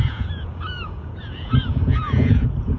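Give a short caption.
A large flock of seabirds calling over open water: many short, hooked calls overlapping with no break. Underneath runs a steady low rumble.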